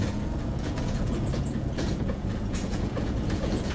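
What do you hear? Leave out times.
Inside an MAN Lion's City CNG city bus on the move: the low rumble of its natural-gas engine and the road, with frequent small rattles and clicks from the cabin.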